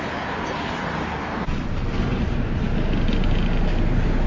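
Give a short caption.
Street traffic: a steady noise of car engines and tyres on a wide city road.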